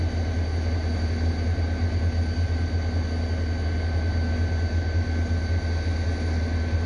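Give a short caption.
Diesel Mugunghwa-ho train idling at the platform.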